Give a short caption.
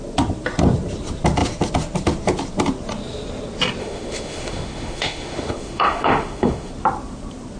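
Irregular small clicks and taps of hand tools on a wall receptacle: a screwdriver working the mounting screws and a level being set against the plastic wall-plate frame.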